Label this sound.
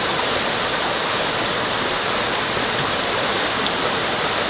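stream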